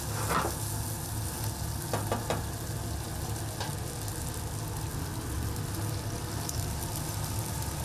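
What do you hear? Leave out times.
Bacon and mushroom risotto sizzling and bubbling in a non-stick frying pan over a gas burner as it is stirred with a wooden spatula, over a steady low rumble.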